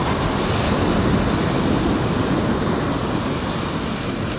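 Surf washing up the beach in a steady rush, with wind buffeting the microphone.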